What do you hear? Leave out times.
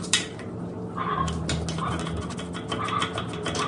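Flat-blade screwdriver scraping and clicking in the slots of the rusty screws that hold a steel jaw plate on an old bench vise, as the screws are turned loose. A low steady hum runs underneath.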